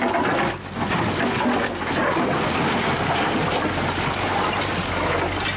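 Steel bucket of a Doosan DX55W wheeled excavator scraping over brick paving and scooping broken bricks and concrete: a dense crunching and clattering of rubble over the steady hum of the machine's diesel engine.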